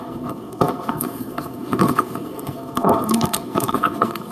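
Handling noise from a sealed trading-card box being worked open on a wooden table. It is a scattered run of short knocks, taps and clicks, about one a second, with the sharpest knock about three seconds in.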